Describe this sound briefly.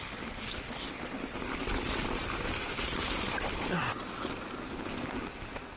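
Mountain bike rolling over a rough trail: tyre noise over gravel and rock with frequent short rattles and knocks from the bike, over a low wind rumble.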